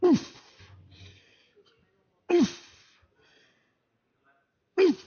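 A man's forceful voiced exhales, each a short grunt falling in pitch, three times about every two and a half seconds: effort grunts on each rep of a set of leg training.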